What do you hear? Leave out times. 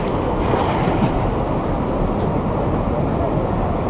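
Floodwater from a river in spate rushing and churning over a low weir, a steady, loud rush of water, with wind buffeting the microphone.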